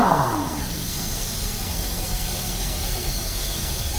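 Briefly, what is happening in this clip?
A 3/4-inch twin-hammer pneumatic impact wrench running free with no load.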